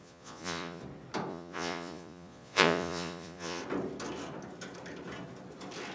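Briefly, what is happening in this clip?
Irregular metal clanks, knocks and rattles of the steel dash frame and brackets in a 1974 Ford F250 cab being worked loose.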